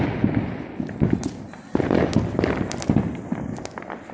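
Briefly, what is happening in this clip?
Fireworks crackling and popping in a dense run of sharp cracks.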